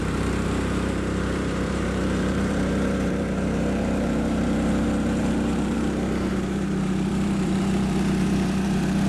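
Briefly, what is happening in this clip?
Small gasoline engine of a 2-inch water pump, a high-banker-sized pump, running steadily and struggling to feed a dredge sluice box.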